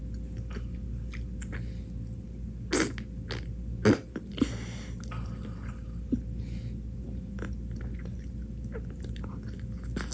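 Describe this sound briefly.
Bubblegum being chewed close to the microphone: soft wet smacks and clicks of the mouth.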